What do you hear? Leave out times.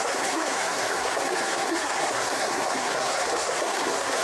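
Shallow creek running over rocks and stones, a steady, even babbling and rushing of water.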